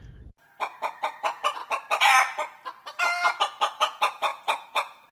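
Chickens clucking: a quick run of short clucks, several a second, with one louder call about one and a half seconds in.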